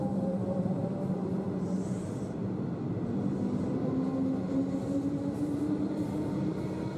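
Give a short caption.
Comeng electric suburban train pulling away from the platform. Its traction motors whine with slowly rising pitch as it accelerates over the steady running noise of the wheels.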